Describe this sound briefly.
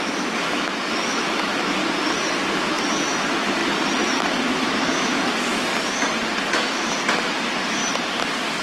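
Juvenile crested goshawk begging.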